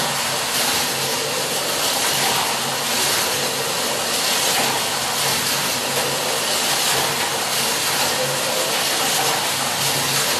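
Carrera slot car running laps on a plastic track: a steady whirring hiss with small swells.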